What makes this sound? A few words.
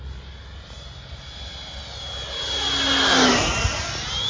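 RC jet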